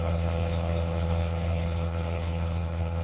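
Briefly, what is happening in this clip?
Portable air compressor running with a steady electric hum while a truck tyre is aired up after running aired down on dirt roads.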